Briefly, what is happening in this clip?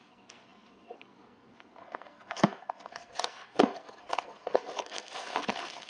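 Funko Mystery Minis blind-box packaging being opened by hand: a few sharp crackles.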